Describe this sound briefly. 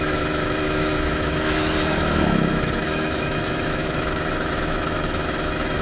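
ATV engine under way at road speed.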